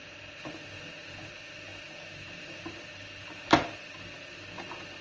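A few faint handling clicks, then one sharp click a little under four seconds in as the clear ribbed shade is fitted onto the lamp's bulb holder.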